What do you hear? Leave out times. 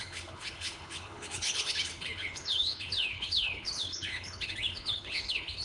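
Caged bicudo (twa-twa) seed-finch singing.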